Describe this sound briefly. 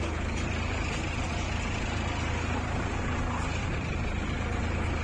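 Tractor diesel engine running steadily under load while pulling a laser land leveller, a loud, even low drone with no change in speed.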